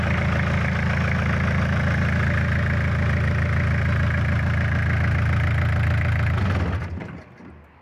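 Nissan TD27 2.7-litre four-cylinder diesel, running bare outside a vehicle, idling steadily with a diesel clatter. About seven seconds in it is shut off and its sound dies away within a second.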